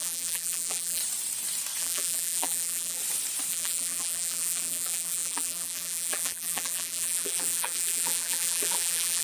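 Onion, garlic and spices frying in hot oil in a frying pan, a steady sizzle, as chopped tomatoes and coriander are tipped in from a steel bowl. Scattered clinks and knocks of the bowl and a steel spoon against the pan run through it, with stirring near the end.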